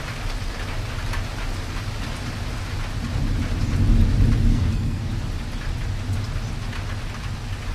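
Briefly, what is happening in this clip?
Thunder rumbling over steady rain.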